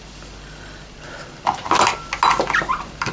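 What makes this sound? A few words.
rubber stamp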